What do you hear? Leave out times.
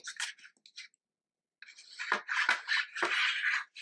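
An ink pad rubbed along the edges of a paper mat.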